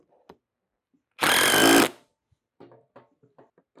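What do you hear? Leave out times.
DeWalt 20V MAX DCF787 cordless impact driver hammering screws into the plastic seat shell to fasten an armrest. It runs in a series of separate bursts.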